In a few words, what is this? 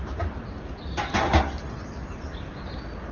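birds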